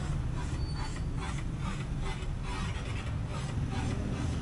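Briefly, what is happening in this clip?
Busy road traffic passing close by.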